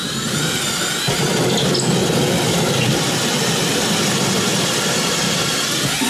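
Bauer cordless drill spinning a hole saw through drywall: a steady motor whine over the grinding of the saw teeth in the wall, stopping suddenly near the end as the cut goes through.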